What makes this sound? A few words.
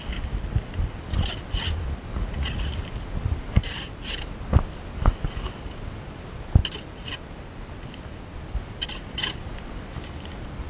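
scoop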